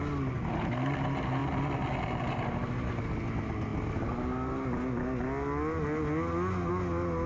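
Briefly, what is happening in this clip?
2021 Polaris Switchback Assault 850's two-stroke twin engine running under way, its revs rising and falling with the throttle.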